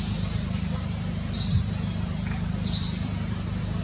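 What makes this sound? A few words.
bird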